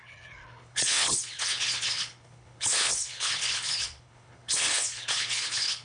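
A cat meows once, briefly. Then come three loud bursts of hissing noise, each just over a second long and about two seconds apart.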